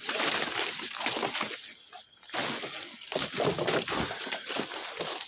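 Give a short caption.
Footsteps crunching and rustling through dry bamboo leaf litter, with the walker brushing past leaves and stems, in an uneven walking rhythm.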